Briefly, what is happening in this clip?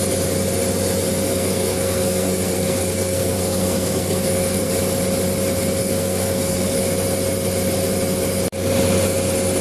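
Small propeller aircraft heard from inside the cabin in flight: a loud, steady engine and propeller drone with a constant hum and whine.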